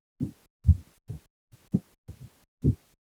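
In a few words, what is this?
thumps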